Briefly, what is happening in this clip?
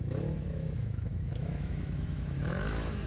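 Polaris RZR side-by-side engine running at low trail speed, heard from inside the open cab, its note rising and falling with the throttle.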